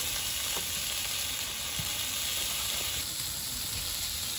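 Onions frying in a hot pan: a steady sizzle with a few small crackles.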